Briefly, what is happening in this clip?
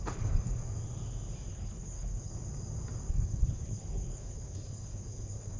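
Steady high-pitched trill of crickets.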